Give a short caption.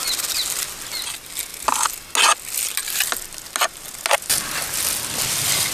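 A spoon scraping and knocking against baking pans while white sauce is spread over lasagna sheets.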